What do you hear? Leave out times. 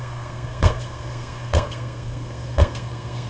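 Ultra Punch Needle with a medium tip, set at height 12 for long loops, punching through tightly stretched weaver's cloth.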